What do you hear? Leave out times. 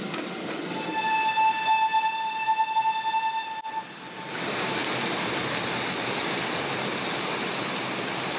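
Steam locomotive working under steam, its exhaust beats running together with loud steam hiss.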